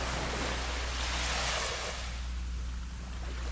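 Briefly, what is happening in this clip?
Gentle waves lapping on the shore.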